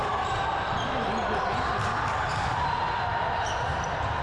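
Gym ambience during a recreational ball match: a steady hubbub of voices in a large hall, with scattered ball impacts and short high squeaks.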